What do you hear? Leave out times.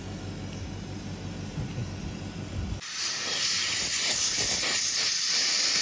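A low steady hum.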